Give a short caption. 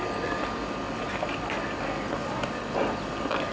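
Someone eating: a few faint, scattered clicks and mouth sounds over a steady faint hum.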